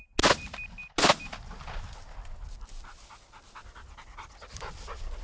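Two shotgun shots about a second apart at a flushing game bird, the loudest sounds, followed by a bird dog panting.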